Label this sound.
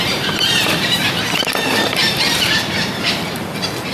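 monkey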